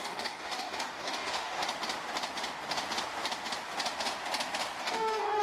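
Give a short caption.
Vande Bharat Express train horn sounding long chord-like blasts.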